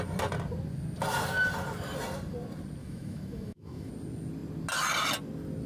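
Light metal clinks as an aluminium camping pot is set on the grate of a portable gas cassette stove, with two short bursts of hiss, one about a second in and one near the end, over a steady low hum.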